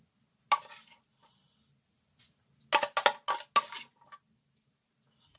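Serving utensil clinking against a glass bowl and ceramic plate while salad is dished out: one clink about half a second in, then a quick run of about five clinks between two and a half and three and a half seconds in.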